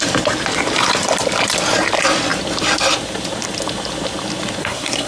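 Thick stew of red kidney beans and meat bubbling in a metal pot as a ladle stirs through it: wet sloshing and bubbling, with many small clicks of the ladle against the pot in the first three seconds, then quieter.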